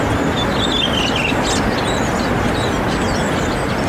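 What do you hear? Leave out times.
Steady outdoor background rumble.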